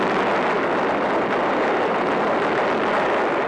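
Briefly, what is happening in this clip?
Bomber aircraft engines and rushing air heard as one steady, dense noise, with no distinct beats, bangs or changes.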